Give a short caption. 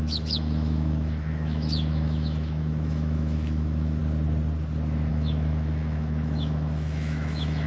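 A steady low mechanical hum made of several even tones.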